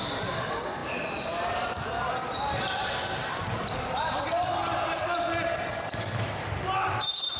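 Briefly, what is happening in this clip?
Indoor basketball game echoing in a large sports hall: the ball bouncing on the hardwood court and players calling out to each other throughout, with a few brief high squeaks.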